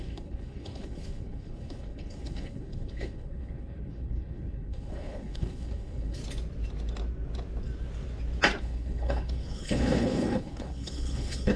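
Light clicks and knocks of parts and tools handled on a steel workbench over a steady low hum. About ten seconds in, a handheld butane brazing torch starts a rushing hiss, which breaks off briefly and resumes, with a sharp click near the end as the torch is lit.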